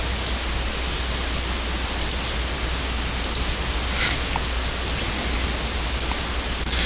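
Computer mouse clicks, faint and scattered at irregular intervals, over a steady low electrical hum.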